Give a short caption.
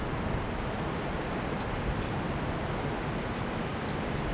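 Wind buffeting the microphone.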